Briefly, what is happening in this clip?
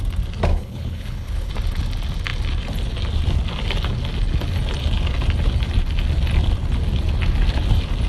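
Bicycle riding over a gravel and dirt road: a steady low rumble of the tyres on the rough surface, with scattered clicks and rattles.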